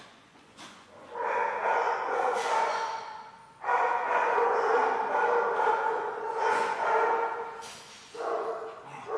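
Dogs growling and grumbling in long, rough stretches as they play-wrestle.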